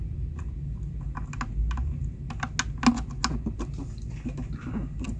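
Small plastic clicks and rattles of hands handling the Carmanah 650 marine lantern's housing as its battery connector is plugged back into the socket, the sharpest click about three seconds in, over a low steady hum.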